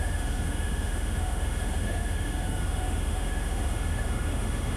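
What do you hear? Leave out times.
Helicopter in flight heard from inside the cabin: a loud, steady low drone from the rotor and engine, with thin, steady high-pitched whines above it.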